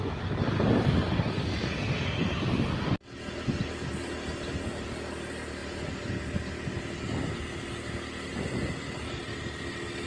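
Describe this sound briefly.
A vehicle running steadily, heard as a continuous motor and road hum.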